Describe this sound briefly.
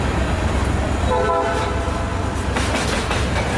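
Freight train cars rolling past at close range, covered hoppers and loaded centerbeam lumber flatcars: a steady rumble with the clatter of wheels over rail joints.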